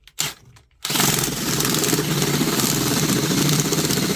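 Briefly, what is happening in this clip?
DeWalt drill spinning a small 3-inch auger bit into dirt.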